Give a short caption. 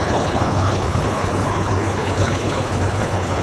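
Steady outdoor background noise with a low hum.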